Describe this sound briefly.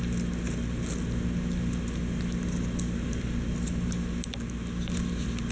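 A Chihuahua gnawing a knotted rawhide chew: soft chewing with scattered sharp clicks of teeth on the rawhide, a handful of them loud, over a steady low hum.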